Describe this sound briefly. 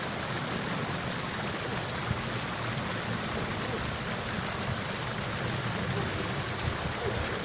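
Water rushing steadily along a narrow irrigation ditch, a constant gushing flow over the channel bed.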